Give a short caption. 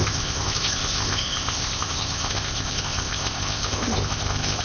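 Chicken tenders deep-frying in a skillet of hot oil: a steady bubbling sizzle, with a few sharp pops.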